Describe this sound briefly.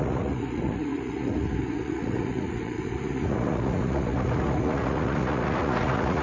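EP09 electric locomotive and its passenger coaches moving off slowly: a loud steady rumble of wheels and running gear that grows a little louder.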